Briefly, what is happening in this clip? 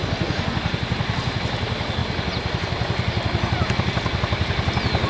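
RAF Chinook tandem-rotor helicopter hovering with a military vehicle slung beneath it.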